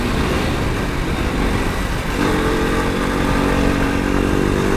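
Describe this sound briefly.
KTM RC 200's single-cylinder engine running while the bike is ridden.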